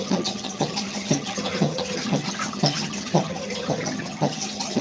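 A tap running into a sink during handwashing, a steady rush of water. Under it there is a steady low hum and a regular beat about twice a second.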